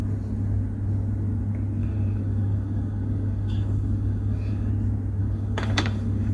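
Steady low background hum, with a short rustle about five and a half seconds in and a brief low knock near the end.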